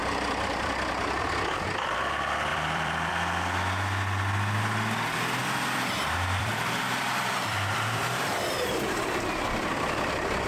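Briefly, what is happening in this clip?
First-generation Dodge Ram's 5.9 L 12-valve Cummins diesel with a compound turbo kit, accelerating hard.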